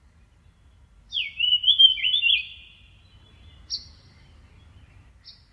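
Bird calls: a quick run of whistled chirps sliding down and up about a second in, a single sharp chirp a little later, then a few faint short calls.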